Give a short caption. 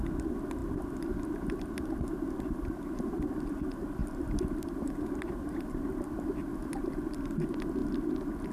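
Underwater ambience picked up by a submerged camera: a steady, muffled low rumble of moving water with scattered faint clicks.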